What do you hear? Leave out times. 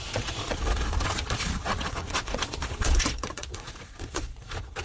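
A plastic trim pry tool worked against a car's centre-console trim panel: scattered clicks and knocks of plastic on plastic as the panel is prised from its sides.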